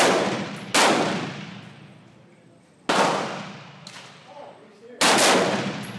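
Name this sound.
rifle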